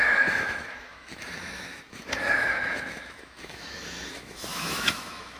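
A man breathing close to the microphone while walking in snow: three long, noisy breaths about two and a half seconds apart.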